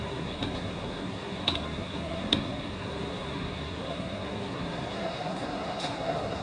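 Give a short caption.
Steady machinery hum.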